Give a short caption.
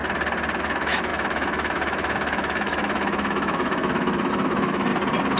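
Diesel engine of an old Fendt tractor running steadily.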